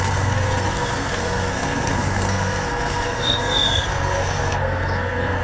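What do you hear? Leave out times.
DC stick-welding arc crackling and hissing as the electrode burns on the steel bar, fed by a Harbor Freight DC inverter welder.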